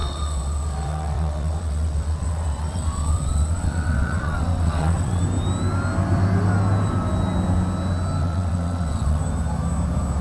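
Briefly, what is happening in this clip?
Electric motor and propeller of a small foam RC biplane whining in flight, its pitch repeatedly rising and falling as the throttle changes and the plane passes by, over a steady low rumble.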